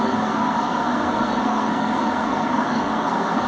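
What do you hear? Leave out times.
Steady hiss with a faint constant hum and no speech: the background noise of the narration recording.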